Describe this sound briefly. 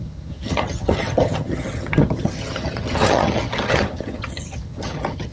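A knife blade slitting the tape along a cardboard box's seam.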